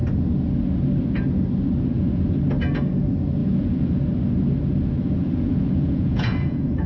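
A steady low rumble of a running machine throughout, with a few light metal clicks as the steel plow-mount bracket is shifted against the truck's frame, the loudest about six seconds in.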